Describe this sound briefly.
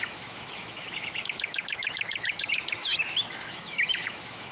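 Birds chirping and singing over a steady background hiss, with short scattered calls and three longer rapid trills.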